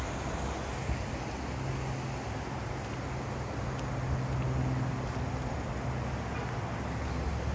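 Steady low drone and rumble of outdoor urban background noise, with a low hum that swells a little in the middle.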